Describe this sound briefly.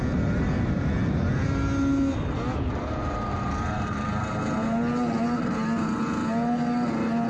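Snowmobile engine held at high revs while the sled skims across open water, its pitch wavering up and down.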